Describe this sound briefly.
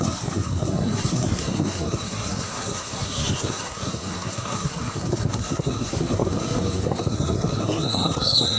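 Wind buffeting the microphone over the rumble of a moving vehicle on the road.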